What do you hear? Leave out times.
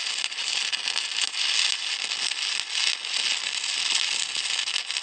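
Stick welding arc crackling steadily as a rod burns along a steel joint.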